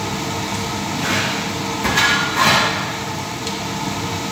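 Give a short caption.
Chicken pieces frying in a stainless steel pan over a gas flame, a steady hiss, with scattered sharp knocks and clatters of kitchen utensils.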